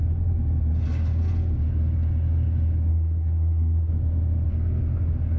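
Bobcat mini excavator's diesel engine running steadily with a deep drone, heard from inside the open cab, with a brief hiss about half a second in.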